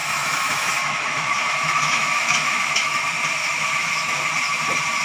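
Large band saw running steadily as a jackfruit log is fed through its blade: a constant mechanical hum, with a few faint ticks about two to three seconds in.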